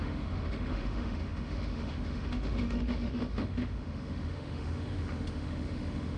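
Excavator diesel engine and hydraulics running steadily, heard from inside the cab, while a steel slide-rail shoring panel hanging on chains is lowered into its rail posts. Metal clanks and chain rattles come through during the first few seconds.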